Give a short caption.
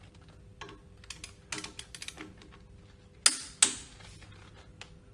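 Hand ratchet wrench clicking in short runs as the screws of a pump's split coupling are driven in, broken by sharp metal clacks of the tools against the housing.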